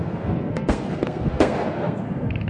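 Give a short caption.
Consumer fireworks, aerial repeater cakes and ground fountains going off at once in a dense, unbroken barrage.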